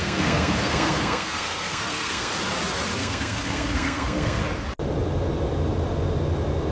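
Jet engines on an aircraft carrier flight deck, a loud steady rush of noise. About four and a half seconds in it cuts to the steady drone of a military aircraft's cabin, with a low hum running under it.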